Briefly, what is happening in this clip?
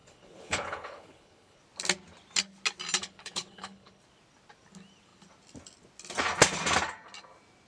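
A large ash log being levered and rolled over on a steel sawmill bed with a cant hook: scattered knocks, clanks and scrapes of wood and steel.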